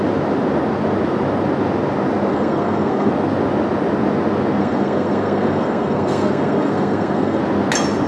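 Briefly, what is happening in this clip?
Laminar-flow cabinet blower running steadily, a constant fan rush with a low motor hum.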